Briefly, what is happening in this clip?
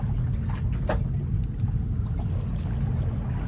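Steady low rumble of wind on the microphone, with a few faint clicks.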